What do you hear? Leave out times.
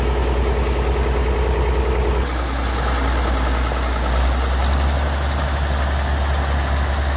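International Farmall 560 tractor's six-cylinder engine running steadily at low speed.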